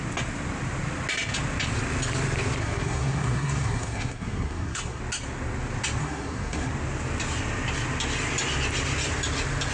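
Metal spatula clinking and scraping against a steel wok as fried rice is scooped out onto paper: sharp, irregular clanks, a few to several seconds apart, over a steady low rumble.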